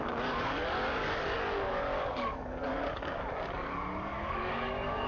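Car engine being revved hard, its pitch climbing and dropping several times.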